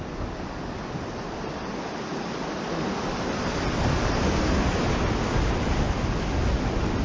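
Rushing whitewater of a river rapid churning around a canoe as it runs a small ledge, growing louder about three and a half seconds in as the boat enters the waves.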